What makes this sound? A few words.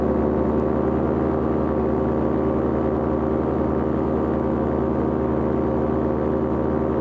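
paramotor engine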